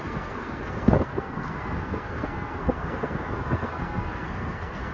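Wind rushing and buffeting the microphone through an open window of a moving car, over steady road noise, with a stronger gust thump about a second in.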